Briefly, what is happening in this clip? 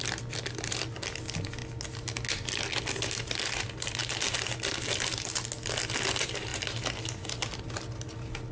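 Small clear plastic parts bag crinkling and rustling in the hands as it is opened and a micro servo motor is worked out of it.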